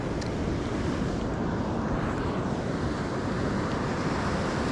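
Surf washing steadily on a sandy beach, with wind noise on the microphone.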